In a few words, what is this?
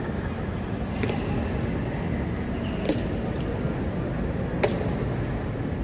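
marching footsteps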